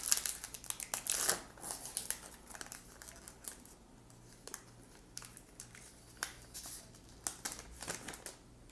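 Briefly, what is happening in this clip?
Allen & Ginter baseball card pack wrapper crinkling as it is torn open and handled.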